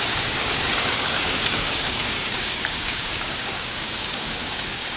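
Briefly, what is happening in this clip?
Heavy rain in a wind storm: a steady rushing hiss of rain and wind.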